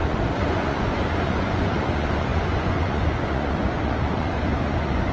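Iguazu Falls' cascades and the rapids below them: a loud, steady rush of falling and churning water.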